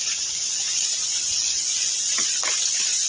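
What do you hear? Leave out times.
Steady high-pitched drone of insects in tropical forest.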